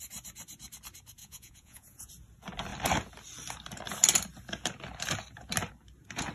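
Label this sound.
coloured pencil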